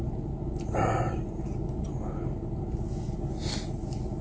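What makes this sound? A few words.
breathing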